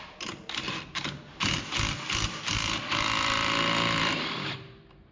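Cordless impact wrench hammering on a scooter's variator pulley nut: several short bursts, then a continuous run of about a second and a half that stops suddenly.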